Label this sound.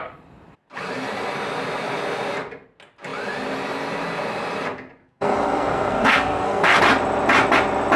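bubbling water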